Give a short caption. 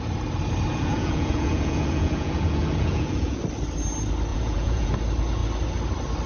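Peterbilt truck's diesel engine running as the truck drives along, heard from inside the cab as a steady low rumble with road noise.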